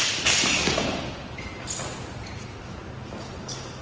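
Steel practice swords clashing and scraping along each other: a loud clash at the start, a second about half a second later, both fading out over about a second, then a couple of light taps.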